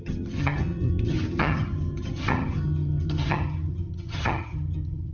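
Chef's knife dicing an onion on an olive-wood cutting board: five even chops, roughly one a second, each a sharp knock of the blade through the onion onto the board. Steady low sustained tones run underneath.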